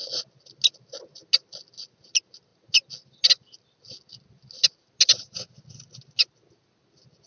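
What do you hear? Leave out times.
Adult blue tit moving about in a wooden nest box with its newly hatched chicks.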